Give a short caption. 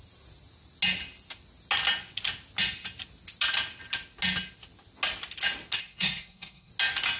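Torque wrench clicking and ratcheting on the flex plate bolts of a Cummins 5.9 diesel crankshaft.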